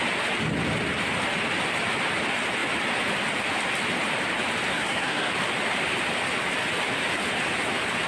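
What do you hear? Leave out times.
Heavy rain pouring down with a steady, loud hiss.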